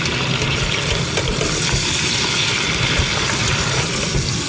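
Raw duck pieces sizzling as they stir-fry in hot black sesame oil with ginger in a metal pot: a steady dense sizzle with a few sharp clicks as the pieces are stirred.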